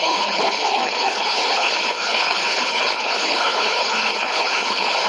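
Shortwave AM reception on a Sony ICF-2001D receiver tuned to 6160 kHz: a steady wash of static and noise with the station's programme faint underneath.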